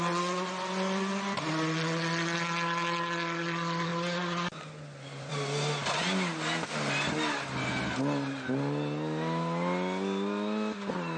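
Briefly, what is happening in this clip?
Rally car engines at full throttle: a Hyundai i20 rally car pulling hard and shifting up through the gears, with the pitch climbing and dropping back at each change.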